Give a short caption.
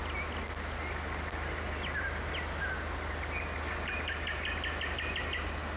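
Songbirds calling and singing: scattered short chirps and quick trills, some of them fast runs of repeated notes, over a steady low hum.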